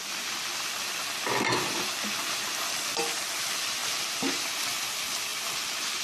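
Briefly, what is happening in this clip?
Chopped spinach sizzling in a steel pot as it wilts on the stove, a steady hiss as it gives up its water.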